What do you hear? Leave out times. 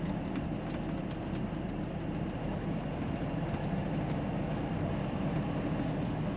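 Volvo FH540 truck running on the road, heard from inside the cab: a steady engine drone with road noise.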